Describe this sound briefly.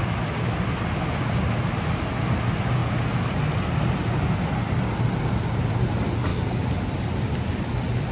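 A steady, even rushing noise that stays level throughout, with a low hum underneath.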